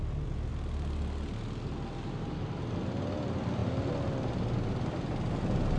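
Several military motorcycles with sidecars running in a column, their engines droning steadily and growing louder as they approach.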